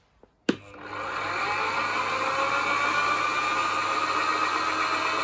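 Parkside PDM600B2 wood lathe switched on with a click less than a second in, its motor whining up to speed with a rising pitch, then running steadily with a log spinning between its centres.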